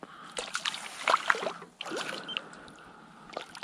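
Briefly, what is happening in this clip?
A hooked fish splashing and thrashing at the water's surface beside the canoe: a run of irregular sharp splashes and slaps over light water noise.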